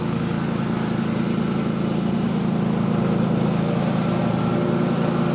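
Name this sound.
truck engine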